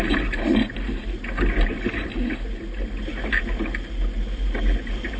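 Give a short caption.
Wind rumbling on the microphone.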